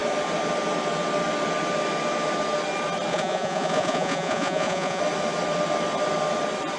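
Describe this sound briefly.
Handheld hair dryer running steadily: an even rush of air with a steady motor whine over it.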